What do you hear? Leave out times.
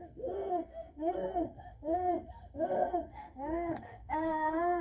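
Baby babbling.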